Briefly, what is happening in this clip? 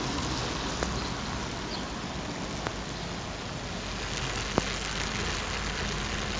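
Steady rain falling onto flooded road and puddles of standing water, an even hiss with a few sharper single drop ticks now and then.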